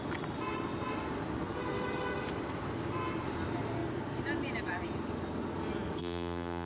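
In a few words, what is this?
traffic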